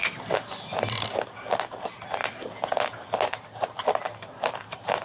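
Baked-clay (terracotta) pot fragments being chewed dry in the mouth: a string of sharp, crisp crunches, roughly two a second.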